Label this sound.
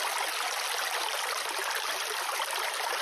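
creek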